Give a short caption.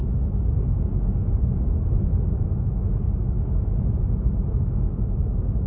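Steady road and engine noise of a moving car, heard from inside its cabin: an even low rumble with no breaks.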